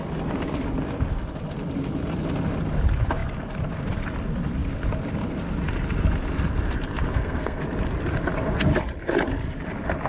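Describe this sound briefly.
Bicycle riding over a dirt trail: tyre and wind noise with scattered clicks and knocks from bumps.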